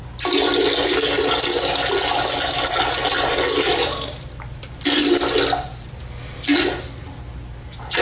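Dog urinating into a toilet bowl: a stream splashing into the water for about four seconds, then trailing off in four short spurts.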